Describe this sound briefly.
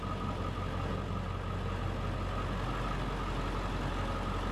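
Ford 7.3 Power Stroke V8 turbo-diesel idling steadily with a continuous low rumble and clatter.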